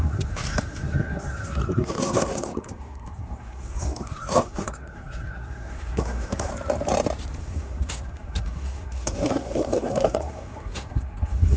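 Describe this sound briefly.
Charcoal fire crackling in a chiminea under chestnuts roasting on a metal steamer basket, with sharp clicks and pops scattered throughout over a steady low rumble.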